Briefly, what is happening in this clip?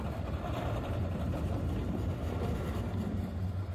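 An articulated city tram passing close by on street track.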